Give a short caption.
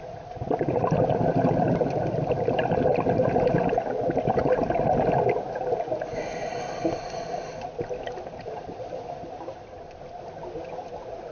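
Scuba diver breathing through a regulator underwater.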